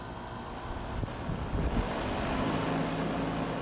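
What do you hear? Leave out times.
A 2010 Payne PA13 central air conditioner's outdoor condenser starting up.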